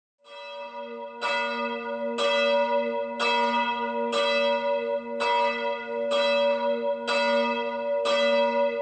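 A single church bell struck about once a second. Every strike sounds the same set of notes, and each one rings on into the next. The bell fades in about half a second in.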